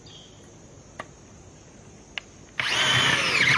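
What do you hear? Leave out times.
Makita cordless earth auger's electric motor whining as the bit bores into dirt, in stop-start runs.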